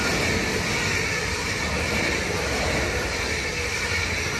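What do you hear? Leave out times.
South Western Railway electric multiple-unit trains running through a station.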